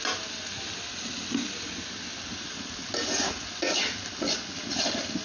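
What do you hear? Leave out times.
A spatula scraping and stirring egg and tomato in a metal wok, the food frying with a steady sizzle.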